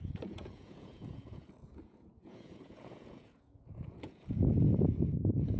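Amewi Spirit radio-controlled rock crawler climbing over a wooden obstacle: its motor and drivetrain run with scrabbling tyres and scattered knocks. The sound is loudest from about four and a half seconds in.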